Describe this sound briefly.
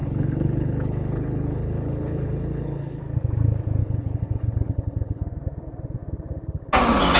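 Motorcycle engine running as the bike rides along a rough dirt road, a steady low engine beat that swells briefly a couple of times.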